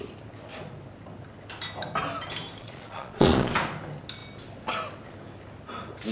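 Dishes and cutlery clinking at a dinner table, with a handful of short clinks and knocks on porcelain bowls and plates. The loudest comes about three seconds in.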